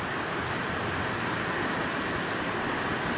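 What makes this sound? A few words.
rain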